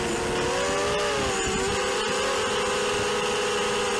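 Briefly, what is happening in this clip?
ZMR180 racing quadcopter's brushless motors and propellers whining as it flies, recorded by its onboard camera. The pitch holds steady.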